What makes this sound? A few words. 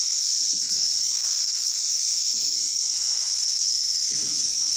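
paddle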